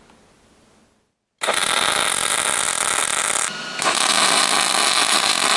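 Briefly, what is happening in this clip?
Wire-feed (MIG) welder laying tack welds on structural steel brackets.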